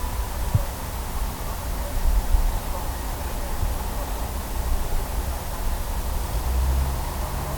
Khibiny Airport, Murmansk region, Russia - Plane Landing
Plane lands, quite winter morning. Recorded w/ zoomh1